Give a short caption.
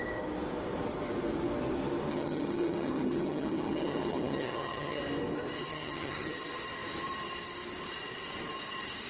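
Merseyrail Class 508 electric multiple unit pulling out of an underground platform: a whine rises in pitch as it gathers speed.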